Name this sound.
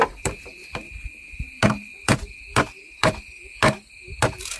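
machete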